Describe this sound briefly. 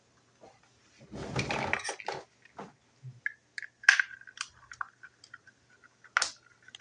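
Small plastic toy train trucks being handled and taken apart with a small screwdriver: irregular clicks and clatter of plastic parts and screws.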